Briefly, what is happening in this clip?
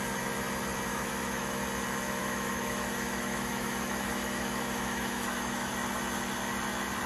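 Nespresso VertuoPlus capsule coffee machine brewing, a steady mechanical hum as coffee streams into a glass of ice.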